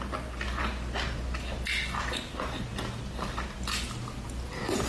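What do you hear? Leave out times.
Close-up eating sounds of a woman biting and chewing a sauce-soaked steamed bun: an irregular run of wet mouth clicks and smacks.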